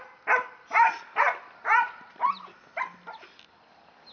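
Young German shepherd puppy barking repeatedly, about two barks a second, at a helper's bite pillow during protection-drive work; the barks grow weaker and trail off after about two and a half seconds.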